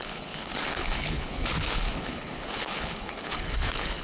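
Footsteps through dry leaf litter on a forest floor: uneven rustles with a few sharp clicks.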